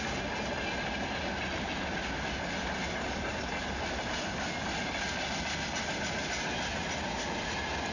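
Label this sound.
freight train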